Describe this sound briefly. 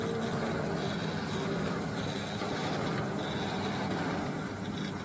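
Hornby Dublo OO-gauge model trains running on the layout track.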